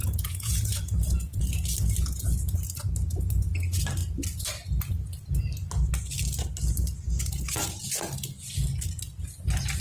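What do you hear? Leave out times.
Canaries cracking seed at a feeder: scattered small crunching clicks over a steady low rumble.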